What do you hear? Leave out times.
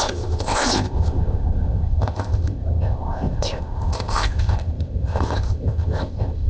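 Paper rustling and crinkling as a white paper envelope is pulled open and unwrapped from a small key holder.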